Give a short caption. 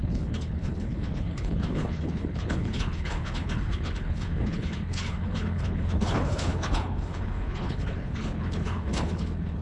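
Pickup truck engine running steadily as the truck drives over a rough dirt track, with frequent knocks and rattles from the body and load bed over the bumps.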